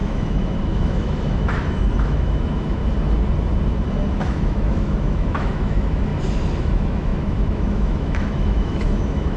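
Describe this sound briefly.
Singapore MRT train running: a steady low rumble.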